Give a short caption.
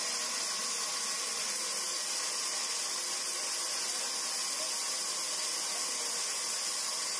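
Large vertical band saw in a sawmill running and ripping lengthwise through a log, a steady, high rushing noise that does not let up.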